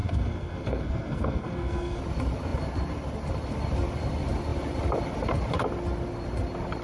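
A few light plastic knocks and clicks from the glove box being handled in the dash opening, the loudest a little before the end, over a steady low rumble.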